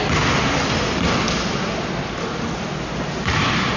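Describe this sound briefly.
A basketball bouncing on a gym floor: about five irregularly spaced thuds.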